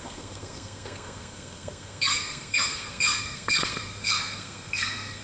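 A bird calling a quick series of harsh, downward-slurred squawks, about two a second, starting about two seconds in.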